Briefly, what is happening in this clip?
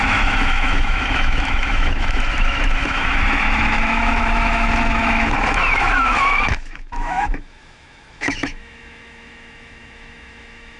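Radio-controlled buggy's motor whining, its pitch rising and falling with speed, over rushing wind and tyre noise as it drives across sand.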